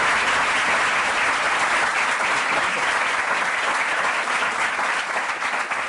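Audience applauding, a dense steady clapping that dies away over the last couple of seconds.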